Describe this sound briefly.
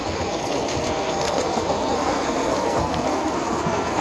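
Small 7.5-inch gauge ride-on railroad cars rolling along the track: a steady rumble of steel wheels on rail, with a few faint clicks.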